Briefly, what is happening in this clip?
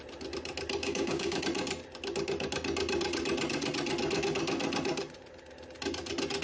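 A gouge cutting into a birch log spinning on a wood lathe, roughing the log down.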